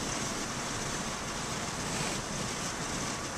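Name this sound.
car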